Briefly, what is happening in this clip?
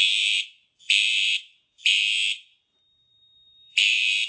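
Fire alarm horns sound after a Pyrotronics MS-5 manual pull station is pulled.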